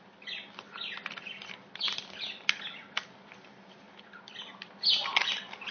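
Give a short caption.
A sheet of scrap paper being folded by hand: it rustles and crinkles in irregular bursts.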